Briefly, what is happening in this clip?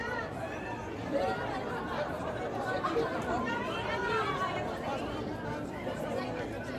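Overlapping chatter of several people talking at once, steady throughout, with no single clear voice.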